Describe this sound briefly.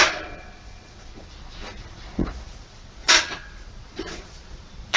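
A person whistles a few short notes.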